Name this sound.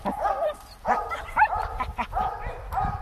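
dog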